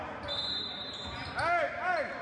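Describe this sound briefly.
Basketball game sounds in an echoing gym: a ball bouncing on the hardwood floor, sneakers squeaking, and indistinct shouts and chatter from players and spectators.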